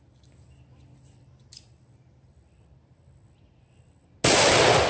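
An AR-15 rifle fires a single 55-grain .223 FMJ round about four seconds in: a sudden, very loud shot that rings out and dies away over about a second. Before it, only faint outdoor background with a thin high insect or bird tone.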